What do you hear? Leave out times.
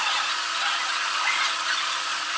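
Pencil scratching over paper, a continuous flickering hiss of small strokes, with a faint steady hum underneath.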